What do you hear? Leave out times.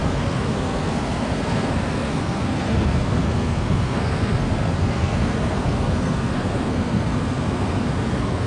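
Ocean surf breaking and washing onto a sand beach.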